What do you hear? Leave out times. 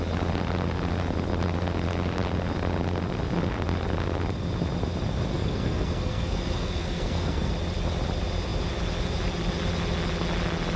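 A flying drone's motors and propellers whirring steadily, heard up close by the camera riding on it.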